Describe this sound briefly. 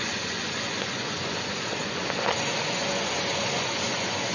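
Steady hiss of rain with city traffic noise.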